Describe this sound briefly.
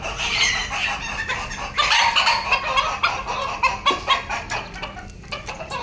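Bantam chickens clucking and calling.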